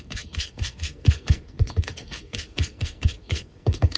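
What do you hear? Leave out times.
Foam ink blending tool dabbed and swiped repeatedly over paper, working Tea Dye distress ink into the edges.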